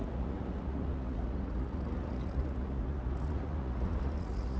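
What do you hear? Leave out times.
Steady low rumble of road traffic crossing the bridge overhead, with a low hum running under it.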